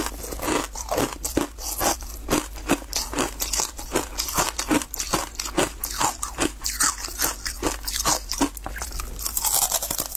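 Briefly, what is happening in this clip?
Hard matcha ice being bitten and chewed close to the microphone.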